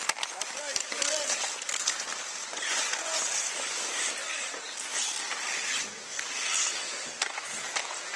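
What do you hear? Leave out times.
Ice hockey skate blades scraping and carving on outdoor rink ice, a steady hiss, broken by sharp clacks of sticks and puck.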